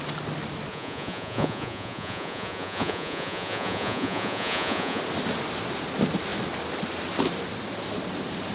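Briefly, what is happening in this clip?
Outboard-powered center-console boats running through choppy water: a steady engine drone with rushing spray and waves, and wind on the microphone.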